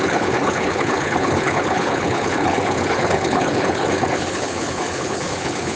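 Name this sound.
machinery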